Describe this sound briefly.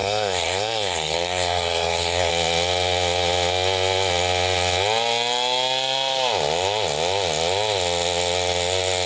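Two-stroke chainsaw ripping lengthwise through a squared log, the engine running hard under load.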